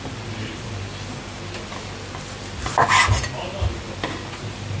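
Chef's knife slicing char siu and knocking on a wooden cutting board: one sharp knock about three seconds in, then a few fainter taps.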